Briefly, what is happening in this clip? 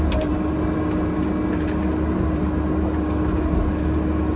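Bobcat E50 mini excavator's diesel engine running steadily under hydraulic load as the boom and arm work, heard from inside the closed cab. A few short knocks and clicks come through now and then.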